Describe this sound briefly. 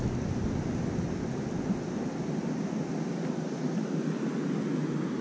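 Steady rush of water pouring through a concrete dam spillway.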